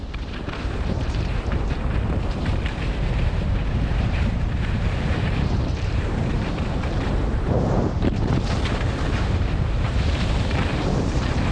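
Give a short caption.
Wind buffeting the camera microphone while skiing downhill at speed, a heavy rumble with skis hissing and scraping on packed, groomed snow.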